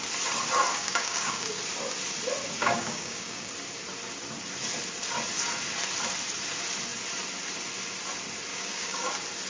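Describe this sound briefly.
Minced garlic sizzling in hot oil in a skillet.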